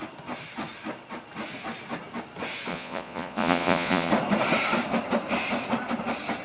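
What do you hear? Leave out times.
Saddle-tank steam locomotive working slowly toward the listener, its exhaust chuffing in evenly spaced beats that grow louder and quicker.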